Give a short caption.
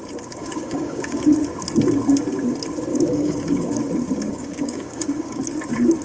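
Underwater sound of churning, sloshing sea water near the surface.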